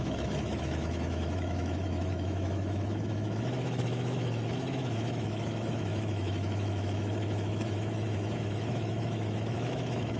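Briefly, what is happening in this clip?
Off-road vehicle engine running steadily while under way.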